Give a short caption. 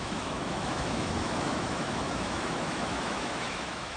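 Ocean surf breaking on the shore.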